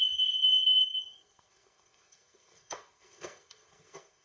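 Smoke alarm sounding one loud, high-pitched beep lasting about a second, set off by cooking smoke. A few soft thuds follow.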